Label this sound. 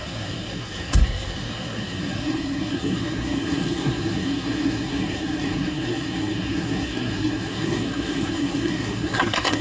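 lab handling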